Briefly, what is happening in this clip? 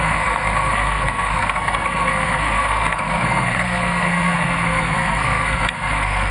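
Riding lawn mower's engine running steadily, heard close up from the front of the mower.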